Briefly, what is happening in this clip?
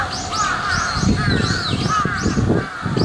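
A dense chorus of many birds calling over one another without pause, with a faint steady hum underneath and a few brief low rumbles.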